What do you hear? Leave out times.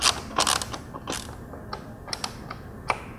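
Hand screwdriver turning Phillips screws into a plastic headlight reflector housing.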